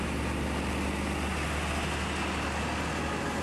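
Slow road traffic passing at close range: a steady low engine drone of heavy vehicles over tyre and road noise.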